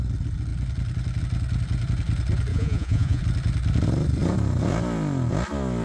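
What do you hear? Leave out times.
Ducati Paul Smart 1000's air-cooled two-valve L-twin running through its Termignoni exhaust.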